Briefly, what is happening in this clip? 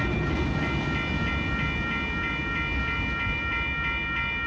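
Level crossing warning bell ringing in an even, repeating pattern over the fading rumble of two TasRail TR-class diesel-electric locomotives pulling away.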